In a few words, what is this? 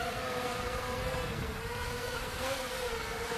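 drone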